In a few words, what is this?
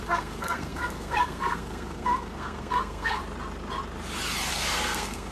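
bird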